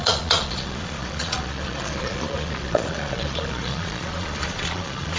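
A spoon knocking three times in quick succession against a cooking pot as cumin powder is added, with one lighter knock about three seconds in. A low steady hum runs underneath.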